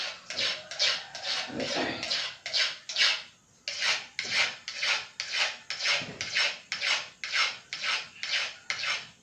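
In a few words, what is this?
knife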